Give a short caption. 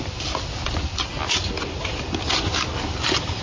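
Cardboard gauge box and its inserts being handled and pulled open: irregular crinkling, scraping and small clicks, over a steady low rumble.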